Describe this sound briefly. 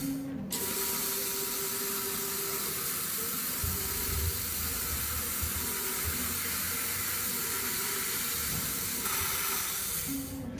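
LXJ1325 laser cutting machine cutting a metal tube held in its rotary chuck: a steady hiss of gas blowing through the cutting head.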